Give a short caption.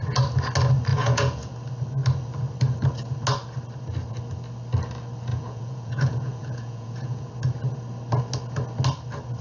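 Irregular small plastic clicks and taps as coloured plastic tiles are fitted onto a Rubik's Cube and the cube is handled against a tabletop, over a steady low hum.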